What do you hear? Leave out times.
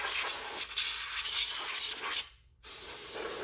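Scattered light clicks and knocks of handling.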